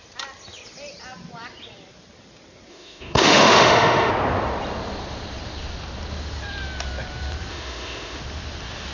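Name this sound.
gunshot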